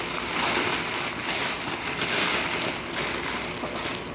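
Plastic courier mailer bag rustling and crinkling as it is handled and pulled open, a soft, uneven hiss of plastic.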